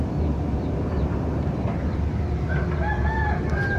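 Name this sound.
rooster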